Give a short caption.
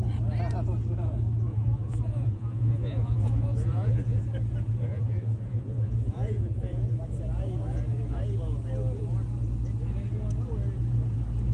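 A car engine moving off.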